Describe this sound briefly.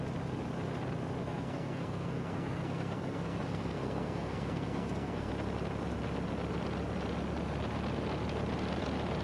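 UTV engine running steadily under way, with wind rushing over the microphone.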